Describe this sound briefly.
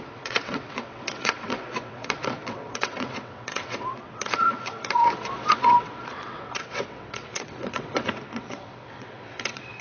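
Irregular sharp clicks and rattles of a manual RV awning's metal travel-latch hardware being worked loose by hand.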